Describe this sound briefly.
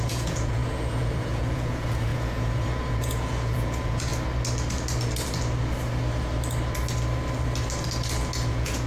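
Irregular bursts of computer keyboard typing, short clicks in quick clusters, over a steady low electrical hum.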